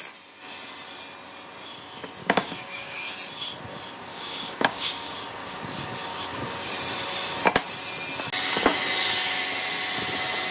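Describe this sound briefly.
Hand work with wood on a bench: boards knocked and set down, with scraping and rubbing against the bench top. Scattered sharp knocks stand out from the rubbing.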